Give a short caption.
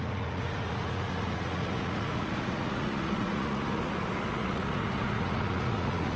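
International 1086 tractor's six-cylinder diesel running steadily under load as it pulls a New Idea 486 round baler through the windrows.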